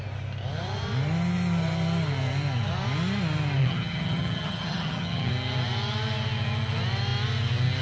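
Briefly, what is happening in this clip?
Chainsaw revving up and down over and over.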